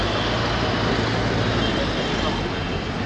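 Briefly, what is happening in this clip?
City street traffic heard from inside a moving car: engine and road noise with car horns tooting.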